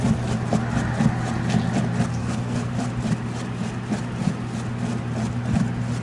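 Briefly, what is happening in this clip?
Danby DWM17WDB portable top-load washer spinning its tub on the spin cycle: a steady low motor hum with scattered light knocks and rattles.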